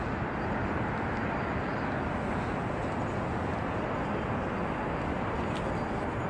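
Steady city street noise, mostly a low rumble of traffic running on without a break.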